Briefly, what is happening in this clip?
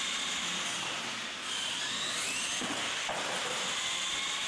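Radio-controlled monster trucks racing on a concrete floor.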